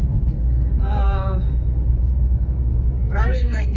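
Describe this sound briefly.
Steady low rumble of a moving car heard from inside its cabin, with a woman talking over it for much of the time.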